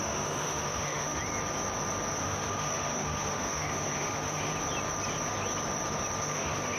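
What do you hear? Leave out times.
Steady, unbroken high-pitched insect chorus, with a few faint short chirps scattered through it.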